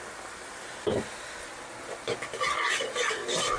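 A cooking utensil knocking once against a pan, then scraping and clinking in it as the garlic is stirred into the melting butter.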